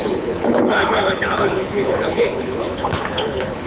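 A football being kicked: two sharp thuds, one under a second in and one about three seconds in, with players shouting in the background.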